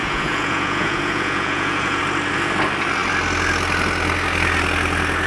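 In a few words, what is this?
backhoe loader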